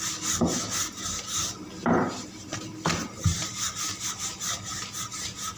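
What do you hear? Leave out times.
Metal spatula scraping and tapping on a tawa griddle with a paratha cooking dry on it, no oil yet. Spells of light scraping are broken by about ten sharp knocks scattered through, under a faint steady hum.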